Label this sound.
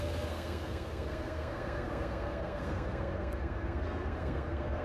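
subway car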